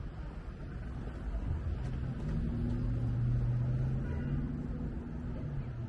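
Low rumble of street traffic, with a vehicle's engine hum swelling about two seconds in and fading near the end.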